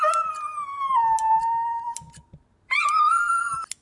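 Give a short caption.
A small dog whining in two long high cries.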